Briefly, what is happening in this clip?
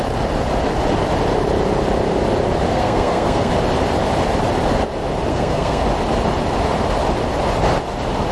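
Single-cylinder dual-sport motorcycle riding along under way, its engine running beneath a heavy rush of wind on the microphone. The revs climb briefly a couple of times and ease off now and then.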